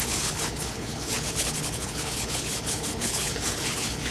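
Paper towel wetted with acetone being rubbed over a carbon-steel pistol slide, a steady scratchy rubbing as the slide is degreased before bluing.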